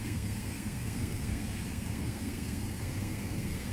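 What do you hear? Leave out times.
Steady rush of a river and waterfall, an even noise with no change.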